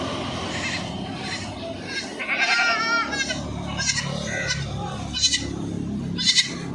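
Goat bleating once, a short quavering call about two and a half seconds in, followed by a few sharp clicks.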